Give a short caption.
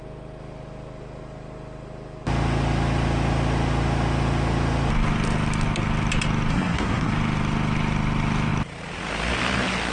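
A steady mechanical hum of a running machine.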